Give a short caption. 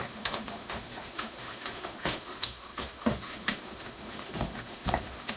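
Metal utensil knocking and scraping irregularly against a non-stick wok while mashing soft-cooked aubergine, over a steady hiss.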